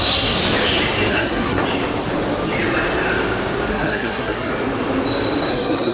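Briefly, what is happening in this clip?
Metro train running in the station.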